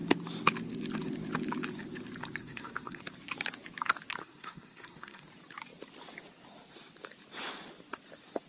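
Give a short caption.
Boxer dog gnawing on a bully stick held in a person's hand: chewing, with many sharp clicks of teeth on the chew.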